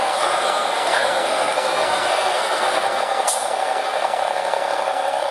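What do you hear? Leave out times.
Detroit Diesel Series 60 engine of an MCI D4500 coach bus running steadily under way, heard from inside the bus. A high whine rises and falls several times over the engine, and a few faint clicks come through. The recording has been processed to strip out passengers' talk, which gives it an odd, filtered sound.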